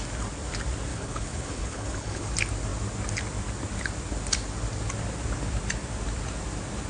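Mouth chewing a crispy seaweed snack with the lips closed: scattered small crunches and clicks, over a low steady hum.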